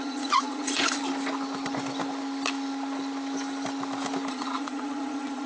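Needle-nose pliers working a short length of copper wire: one sharp click about half a second in, then a smaller click and scattered faint ticks and rustles of handling. A steady low hum runs underneath.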